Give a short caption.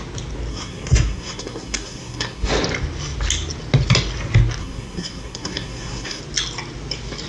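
Close-miked chewing and biting of a beef quesadilla and tortilla chips: scattered crunches and wet mouth sounds.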